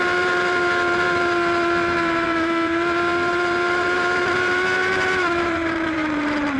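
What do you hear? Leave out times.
Superbike engine heard on-board at racing pace, its revs rising and falling through corners.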